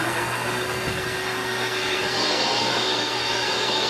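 Upright carpet-and-upholstery cleaning machine running, its motor spinning up at the start and then drawing steadily through the hose's hand tool as it is worked over a fabric sofa.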